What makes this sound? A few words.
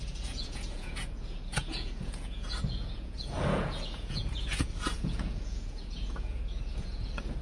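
hoof knife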